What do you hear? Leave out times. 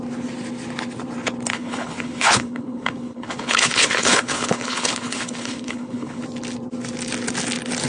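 Packaging being torn open and handled by hand.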